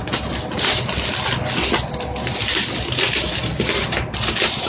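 Plastic packaging rustling and crinkling as it is handled, with a few sharper crackles, the loudest a little over four and a half seconds in.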